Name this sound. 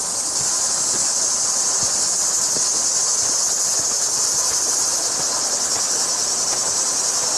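insects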